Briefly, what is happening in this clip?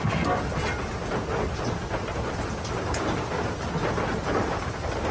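Steady rain from a rainstorm, falling as an even hiss.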